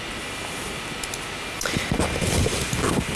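A quick run of sharp clicks and soft knocks from a laptop being operated, about two seconds in, over faint room tone.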